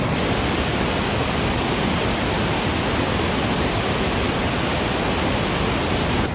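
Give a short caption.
Steady rush of a waterfall, an even hiss of falling water.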